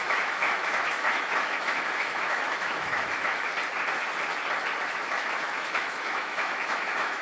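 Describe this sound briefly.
The last chord of a mandolin quartet (mandolins, mandola and liuto cantabile) rings and dies away.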